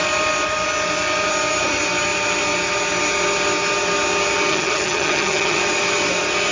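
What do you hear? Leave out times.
CNC router spindle running with a steady whine as its bit cuts printed sheet stock, over the even hiss of the cut.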